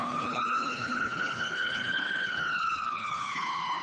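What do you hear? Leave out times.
Fire engine siren sounding a slow wail.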